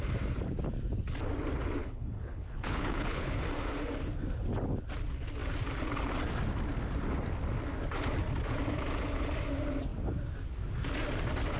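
Wind buffeting the microphone over the rumble and chatter of mountain bike tyres on a fast downhill trail descent. It runs loud and steady, with a few brief drops.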